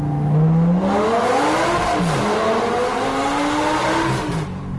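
Lamborghini Gallardo LP560-4's V10 through an Armytrix aftermarket exhaust, accelerating hard. It holds steady for about a second, then the revs climb, dip once at an upshift midway, climb again, and fall away near the end as the throttle lifts.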